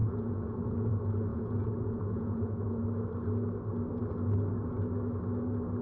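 Steady rolling rumble of a camera travelling along asphalt behind a cyclist, with a constant low hum.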